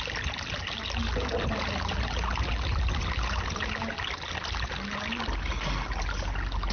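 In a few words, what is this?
flowing water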